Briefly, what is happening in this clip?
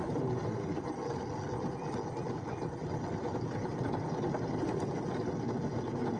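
Ride-on miniature railway train running along the track: a steady engine drone.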